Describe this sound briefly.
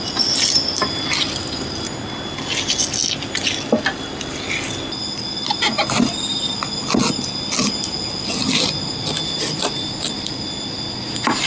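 Kitchen knife cutting a banana blossom on a wooden cutting board.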